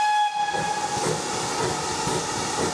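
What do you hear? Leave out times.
GWR 0-6-0 steam locomotive No. 3205 hauling a passenger train past, with steady hissing and rhythmic exhaust and rail noise.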